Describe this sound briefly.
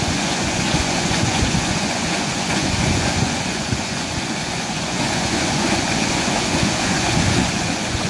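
Small waterfall pouring into a rock pool: a steady rushing of water.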